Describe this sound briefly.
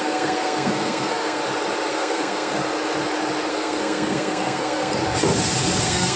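Plastic injection moulding machine running with a steady hum.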